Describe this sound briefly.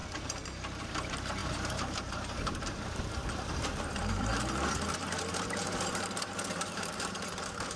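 Skid steer engine running the Bobcat LT313 trencher attachment, with a steady mechanical clatter.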